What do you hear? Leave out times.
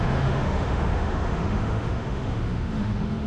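Steady wind and road noise on a GoPro's microphone while cycling, with occasional light rattles and cars driving nearby.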